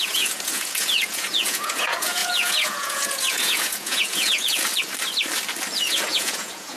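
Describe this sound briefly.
Domestic chicks peeping in many short, high, falling notes, with a few lower clucks from grown chickens.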